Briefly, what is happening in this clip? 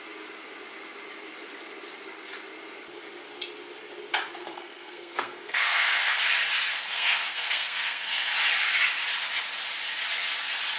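Beef and celery sizzling in hot oil in a pot while a wooden spatula stirs them, with a few knocks of the spatula.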